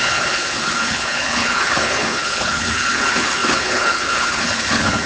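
Halostar cordless stick vacuum running steadily, a constant rush of suction with a thin high motor whine, as its floor head is pushed back and forth over tile.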